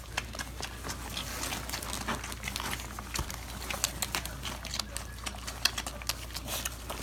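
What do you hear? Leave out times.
A litter of puppies suckling from their standing mother: many irregular small wet clicks and smacks.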